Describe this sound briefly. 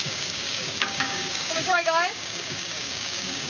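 Chicken thighs sizzling steadily on a hot flat-top griddle.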